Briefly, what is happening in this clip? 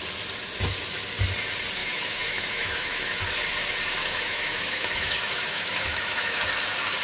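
Raw chicken pieces sizzling in hot oil with sautéed onion, garlic and tomato in a stainless steel pot: a steady hiss, with a few low thumps as pieces drop in and are moved.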